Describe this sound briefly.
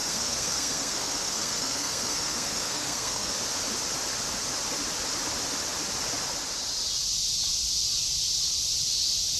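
Dense, continuous chorus of cicadas: a steady, high shrill hiss with no breaks, shifting in character a few times.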